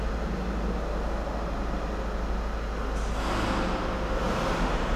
porto, maus habitos - garage 3rd floor
garage 3rd floor haus habitos, sounds and echos from the futureplaces festival
Oporto, Portugal, 14 October 2010